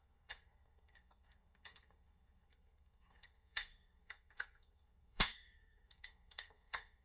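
A series of separate sharp metallic clicks and clinks from an AR-style upper receiver being handled while a seated 6mm ARC round is pushed into its chamber by hand and worked back out, checking whether the cartridge is too long to fit against the rifling. The loudest click comes about five and a half seconds in, with another strong one about three and a half seconds in.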